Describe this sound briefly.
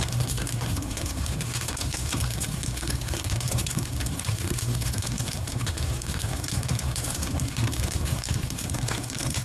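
Wood fire burning in a fireplace, crackling with many small irregular pops and snaps over a low steady rumble.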